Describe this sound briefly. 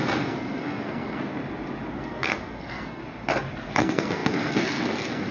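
Fireworks display: repeated sharp bangs over a continuous crackling rumble of bursting shells.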